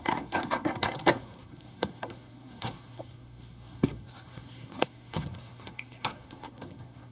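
Small clicks and taps of fingers handling the plastic pluggable relay terminal block and wire on a fire alarm panel's circuit board. The clicks come in a quick cluster in the first second and a half, then singly, about one every second, over a faint steady low hum.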